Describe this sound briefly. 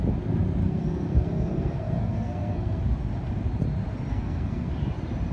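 Steady low rumble of city traffic noise, with a few faint, brief higher tones now and then.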